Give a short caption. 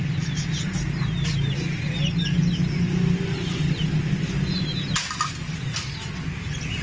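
Young chickens in a wire cage peeping, many short high cheeps, over a steady rumble of street traffic.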